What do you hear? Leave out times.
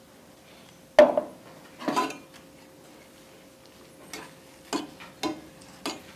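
Metal spatula knocking and scraping against a stainless steel pan while spinach and corn are stirred.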